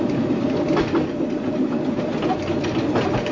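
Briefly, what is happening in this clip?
Train running along the track, heard from inside the leading vehicle.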